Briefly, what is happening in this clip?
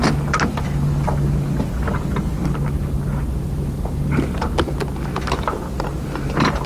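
On board a sailing sloop.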